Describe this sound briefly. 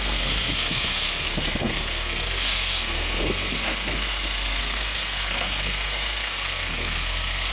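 Diesel engine of a wheel loader running steadily under load as it tips a bucketload of material into a tipper truck's steel body, with scattered knocks and clatter from the falling material.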